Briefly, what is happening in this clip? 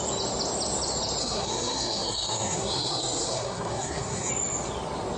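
Forest ambience: many small birds chirping and singing quick trills over a steady background hiss.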